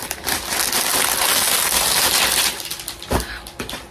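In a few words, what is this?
plastic bag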